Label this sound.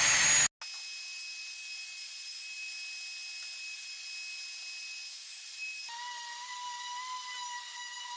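woodworking tools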